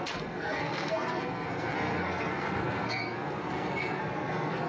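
Steady running hum of workshop machinery, with a sharp metallic clink just after the start and voices in the background.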